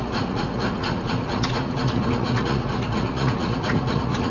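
Steady low mechanical hum under faint, scattered smacking and clicking sounds of people eating with their hands.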